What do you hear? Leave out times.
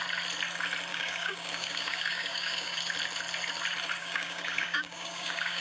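Water running steadily, an even hiss with a low steady hum underneath.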